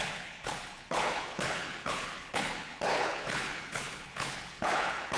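Open palms slapping a filled Iron Palm training bag, two people taking turns in a steady, fast rhythm of about two slaps a second, each a sharp smack that dies away quickly.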